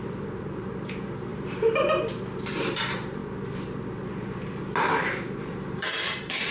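Metal fork clinking against a plate, then the plate set down on the counter with a few sharp clatters, the loudest near the end.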